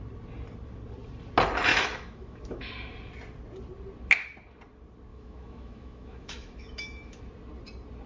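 Measuring spoon and glass jars knocking and clinking while pepper is added to a jar of dressing: a short scratchy clatter, a softer rattle, then one sharp clink about four seconds in, followed by a couple of light ticks.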